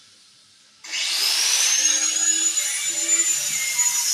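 Handheld angle grinder switched on about a second in, its whine rising as the disc spins up and then running steady at a high pitch, dipping slightly near the end as it is put to the metal.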